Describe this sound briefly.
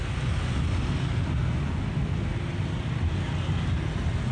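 Steady street traffic noise, with motorbikes passing on the road.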